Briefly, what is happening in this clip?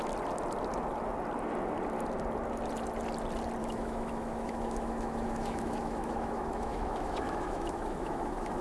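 Airbus A350-941 jet engines (Rolls-Royce Trent XWB turbofans), a loud, steady rushing noise.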